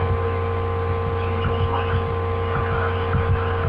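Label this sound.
mains hum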